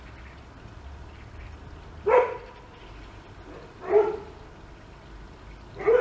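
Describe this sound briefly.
A dog barking.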